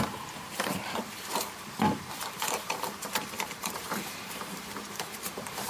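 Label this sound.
pipe fitting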